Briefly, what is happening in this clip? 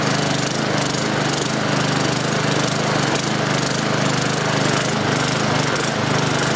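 Briggs & Stratton engine on a Qualcast walk-behind lawn mower being pull-started.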